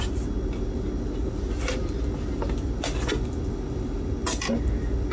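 Near-quiet kitchen with a handful of faint, short clicks and light knocks, about five spread over a few seconds, as things are handled at a counter.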